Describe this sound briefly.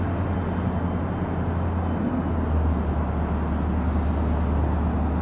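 CSX diesel road locomotive's engine running with a steady low rumble as the unit moves slowly.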